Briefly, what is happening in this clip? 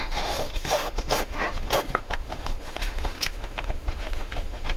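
Close-miked eating sounds: biting, chewing and tearing spiced steamed chicken, with many short wet clicks and crackles.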